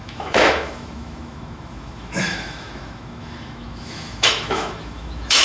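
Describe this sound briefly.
Loaded barbell with bumper plates during a snatch balance.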